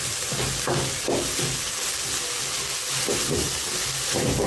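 Chopped peas, carrots, beans and onion sizzling in olive oil in a nonstick kadhai as a wooden spatula stirs them. A steady hiss runs under a few scrapes and knocks of the spatula against the pan.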